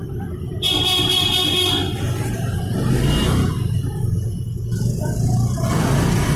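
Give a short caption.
Street traffic rumbling steadily.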